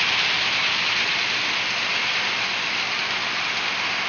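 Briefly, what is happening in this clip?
HO scale model freight train, led by a Life-Like Chessie GP38 locomotive, rolling on its track: a steady rushing of small metal wheels on the rails.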